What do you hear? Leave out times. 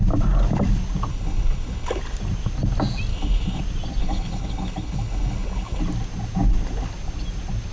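Hooked redfish splashing and thrashing at the side of a plastic fishing kayak, with irregular knocks and clicks on the hull and a low wind rumble on the microphone.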